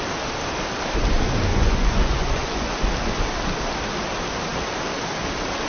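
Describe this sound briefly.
Steady rain with thunder.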